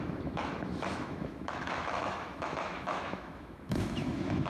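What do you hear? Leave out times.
Fireworks going off: sharp bangs at irregular intervals.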